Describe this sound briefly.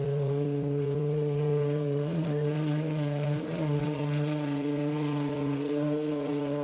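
Dodge Ram pickup's Cummins diesel revving up and held at high, steady revs under full load as it drags a weight-transfer sled.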